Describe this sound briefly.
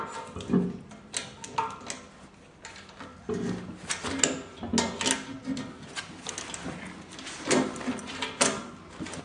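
Locking pliers turning a slotted, seized radiator fitting out of its threads: irregular metal clicks, scrapes and creaks as the jaws grip, slip and reset on the fitting.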